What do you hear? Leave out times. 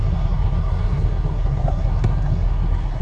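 Motorhome slide-out extending on its electric motor, a steady whine over the low idle of the diesel pusher's engine.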